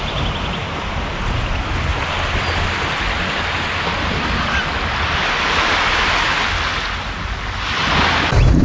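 Small waves washing steadily onto a sandy shore, an even hiss. Near the end, wind starts buffeting the microphone with a sudden loud low rumble.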